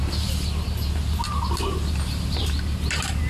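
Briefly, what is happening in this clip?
A few light clicks and taps of metal parts as the opened head of an electric cloth cutting machine is handled, over a low steady hum.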